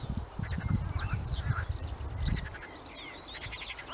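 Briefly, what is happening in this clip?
Small songbirds singing in a reed bed, a dense chorus of quick high chirps, whistles and rapid chattering note runs.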